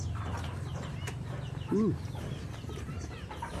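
Birds chirping repeatedly in short high notes over a low steady hum, with one louder short call that rises and falls about two seconds in.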